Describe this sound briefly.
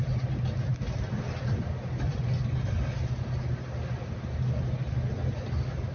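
Bus engine running as the bus drives along, heard inside the passenger cabin as a steady low drone with small rattles and clicks.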